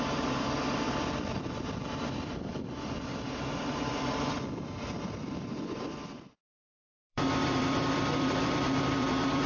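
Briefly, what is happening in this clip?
A fishing boat's engine running steadily at idle, a constant low drone.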